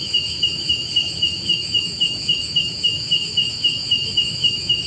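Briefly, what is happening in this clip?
Night insect chorus.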